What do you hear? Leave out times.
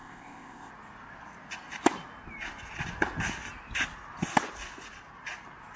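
Tennis balls struck by rackets on a clay court: a few sharp pops early on.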